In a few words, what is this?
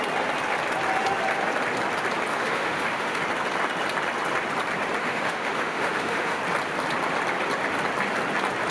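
audience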